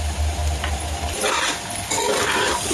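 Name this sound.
spatula stirring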